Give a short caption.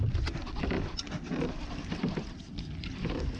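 Handling noise from rigging a soft-plastic lure on a baitcasting rod: scattered small clicks and taps over a low background of wind and water around the boat.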